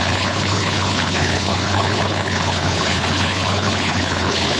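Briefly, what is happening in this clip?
Turbocharged drag-race car engine idling steadily after a fresh start, being warmed up on stands.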